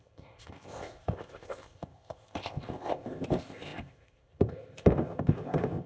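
A cardboard shoebox being opened by hand: scrapes and knocks as the ribbon and lid are worked off, with rustling of the cloth dust bags inside near the end.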